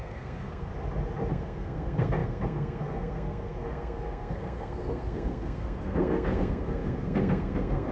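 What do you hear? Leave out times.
Tokyu 5050 series electric train (set 5177F) heard from inside the car while accelerating. The VVVF inverter and traction motor whine holds steady tones.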